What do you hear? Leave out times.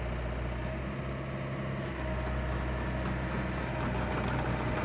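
Doosan DH60-7 midi excavator's diesel engine running steadily.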